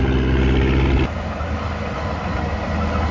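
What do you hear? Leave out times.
Mitsubishi BD2J small crawler bulldozer's diesel engine running steadily under load as it pushes soil with its blade.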